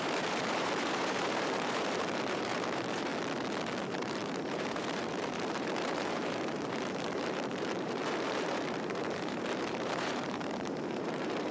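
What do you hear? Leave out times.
Wind rushing over the open cockpit of a WACO biplane in flight, with its radial engine running underneath.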